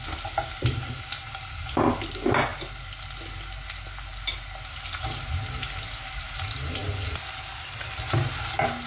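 Sliced onion sizzling steadily in hot oil in a pot, with a few short knocks about one and a half seconds in and again near the end.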